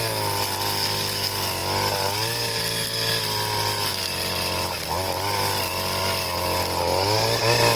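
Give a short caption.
Two-stroke brush cutter engine running at high speed while cutting grass and weeds, its pitch repeatedly dipping and rising as the cutting head meets the growth.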